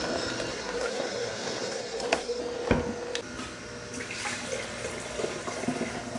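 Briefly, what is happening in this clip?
Nama slow-press juicer switching on and running, its auger crushing apples while juice streams from the spout into a pitcher.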